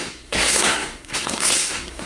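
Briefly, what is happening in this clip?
Glossy yellow-green slime pressed and squeezed by hands, making wet crackling and popping squishes as trapped air is pushed out.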